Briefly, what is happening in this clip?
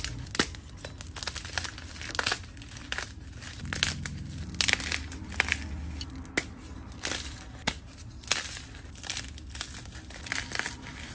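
Hands crushing dyed gym chalk.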